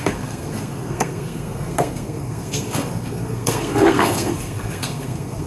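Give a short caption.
Scattered clicks and knocks of dishes and kitchen utensils being handled.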